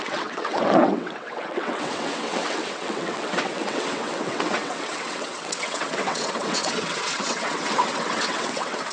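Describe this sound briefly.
Water rushing and trickling past a sailboat's hull as it moves through the sea, a steady hiss with no break.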